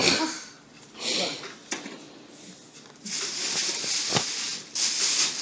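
Plastic bag and tissue paper rustling and crinkling as they are handled, steady from about three seconds in. A brief vocal sound, falling in pitch, comes right at the start.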